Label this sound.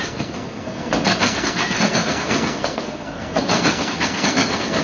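freight train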